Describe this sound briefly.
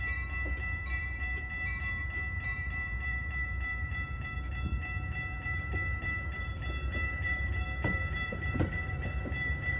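Metra bilevel commuter train passing over a grade crossing.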